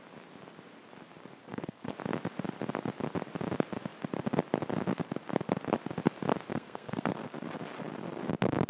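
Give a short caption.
Stylus tapping and scratching on an iPad's glass screen while writing.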